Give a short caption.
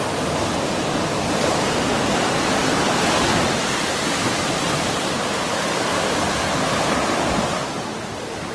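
Ocean surf washing ashore, rising and falling in long surges with quieter lulls between.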